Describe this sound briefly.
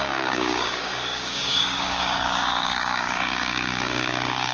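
Electric Align T-Rex 600E RC helicopter in flight: rotor blades and motor whine.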